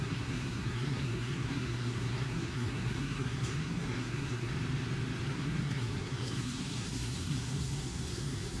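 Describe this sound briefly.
Steady, loud low mechanical drone that does not change, with a few faint light clicks.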